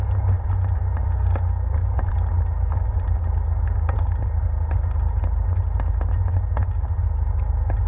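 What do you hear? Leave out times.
Bicycle rolling along a boardwalk, heard through a handlebar-mounted action camera: a steady, heavy low rumble of tyre and frame vibration, with scattered sharp clicks and knocks as the bike jolts over the boards.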